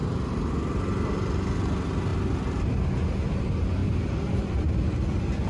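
Outdoor city background noise: a steady low rumble like distant traffic, with no distinct events.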